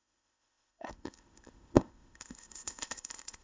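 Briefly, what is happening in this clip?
Jars and containers being handled.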